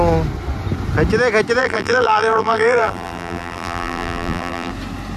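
Panesar self-propelled combine harvester's diesel engine running as the machine drives off, towing its header trolley; the engine sound drops about two and a half seconds in. Loud voice-like calls sound over it during the first half.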